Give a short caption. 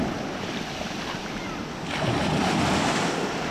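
Small shore-break waves breaking and washing up over sand.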